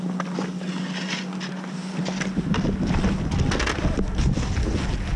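Steady mechanical hum of chairlift machinery. About two and a half seconds in, wind starts buffeting the microphone, with scattered knocks and clatter of ski gear being handled.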